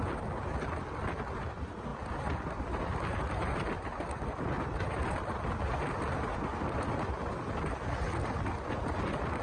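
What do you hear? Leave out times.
Wind rushing over a microphone held out of the window of a moving passenger train, over the steady rumble of the coach running along the track.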